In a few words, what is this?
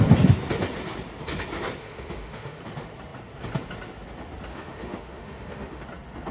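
train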